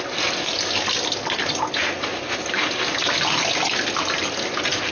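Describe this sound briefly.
Wet floral foam soaked in soapy water being squeezed and crushed by hand: waves of squelching and fine crackling as the foam crumbles.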